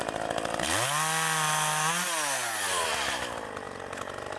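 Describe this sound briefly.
Chainsaw cutting up a dead, dry fallen tree trunk, running loud and steady throughout. The saw's pitch climbs and drops as it moves between biting into the wood and running free.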